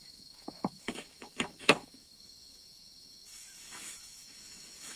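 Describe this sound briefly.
Steady high-pitched insect chorus of crickets or cicadas, with scattered footsteps and light knocks throughout.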